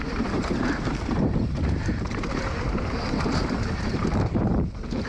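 Wind buffeting the microphone over a steady rumble from a downhill mountain bike racing down the trail, with a brief lull about five seconds in.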